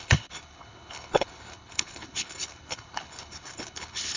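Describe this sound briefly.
Thin bamboo strips and sticks clicking and clacking against each other as they are woven into a bamboo lattice.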